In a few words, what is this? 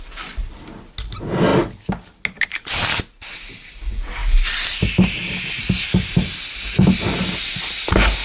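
air blow gun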